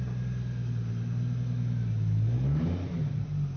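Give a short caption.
Tuned Nissan Skyline R33's straight-six engine idling, blipped repeatedly with short throttle revs that rise and fall quickly, several in a row.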